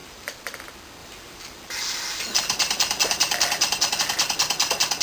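Stuart Turner No. 9 horizontal model steam engine starting on compressed air. About one and a half seconds in, a hiss begins as the air is let in. Then it runs with rapid, even exhaust puffs, about five a second.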